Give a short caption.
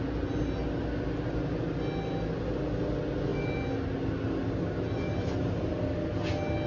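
Steady low rumble and hum of a 350 fpm Westinghouse traction elevator car running down its hoistway, heard from inside the car.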